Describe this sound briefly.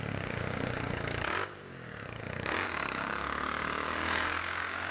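Honda CG 150 Titan's single-cylinder four-stroke engine running through a straight-through exhaust pipe (cano direto) while riding. Its pitch climbs and falls back several times as the throttle is opened and closed, with short drops at the gear changes.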